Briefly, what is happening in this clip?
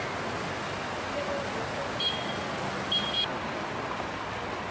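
Traffic driving through a flooded street in the rain: a steady hiss of rain and tyres in water, with several short car horn honks.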